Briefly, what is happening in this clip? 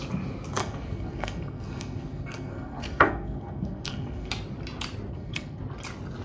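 People chewing and biting into fast food.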